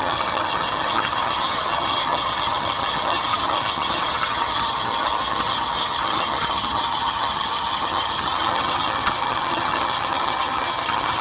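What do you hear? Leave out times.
Mini beauty-sponge washing machine running on two AA batteries: its small electric motor runs steadily, turning a makeup sponge in soapy water in its drum.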